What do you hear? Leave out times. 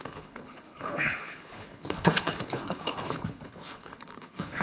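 Fat-bike tire being worked off its metal rim by hand: rubber scuffing and scraping, and the rim and tire knocking against the work table.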